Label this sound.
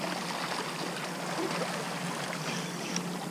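waves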